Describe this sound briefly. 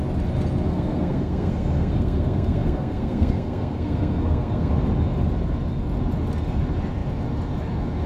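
Bus engine running as the bus drives along, heard from inside the passenger saloon: a steady low drone with road noise.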